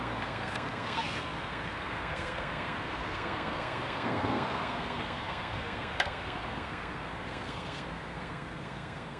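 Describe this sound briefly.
Steady outdoor background rumble and hiss.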